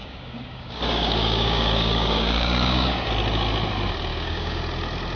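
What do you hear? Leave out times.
Diesel tractor engines working hard while pulling heavily loaded sugarcane trolleys, the load heavy enough to lift one tractor's front wheels off the ground. The engine note rises and falls with the throttle, changing abruptly a few times as one tractor gives way to another.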